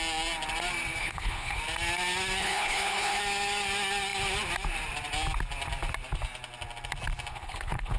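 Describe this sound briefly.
Dirt bike engine revving up and down as it is ridden round a motocross track, climbing in pitch on the throttle and dropping off, with long held high-rev runs. Wind buffets the bike-mounted microphone, and sharp knocks come from the bumps.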